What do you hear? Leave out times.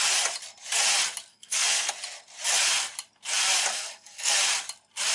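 Carriage of a Silver Reed SK160 6.5 mm mid-gauge knitting machine being pushed back and forth across the needle bed, knitting rows of main yarn.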